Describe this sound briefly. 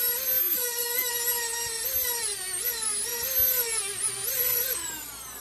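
Dremel rotary tool with a small cutting wheel, grinding a groove into the steel bearing race left on a 1997 Honda Accord front hub so the race can be split off.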